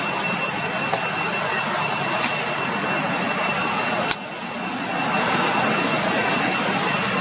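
Steady outdoor drone of an insect chorus with a thin high whine held throughout, and one sharp click about four seconds in, after which the sound dips briefly before returning.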